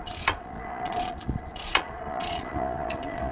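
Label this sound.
ratchet wrench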